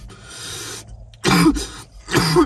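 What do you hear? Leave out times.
A man coughing.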